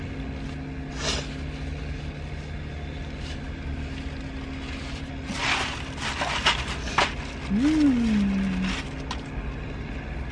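Plastic bag of tortilla chips crinkling in bursts as a hand opens it and reaches in, over a steady low hum. Near the end a short pitched tone slides up, falls back and holds briefly.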